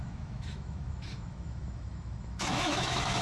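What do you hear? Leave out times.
Starter cranking a Cummins 6.7 L ISB diesel in a 2016 International 4300 in two goes.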